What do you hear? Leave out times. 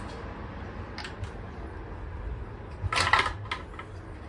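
Scattered clicks and light knocks of a plastic seat-bolster piece being worked off a car seat's metal frame by hand.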